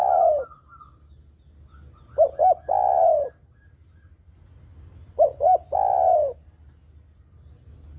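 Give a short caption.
Spotted dove cooing.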